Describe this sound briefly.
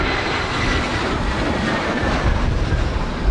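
Jet engines of Airbus A320-family airliners on final approach: a broad roar with a high whine that dips and rises as the aircraft nears.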